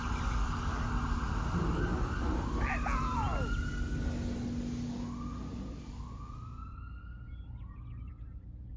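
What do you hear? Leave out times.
A siren wailing, its pitch sweeping slowly up and down, over a steady hiss.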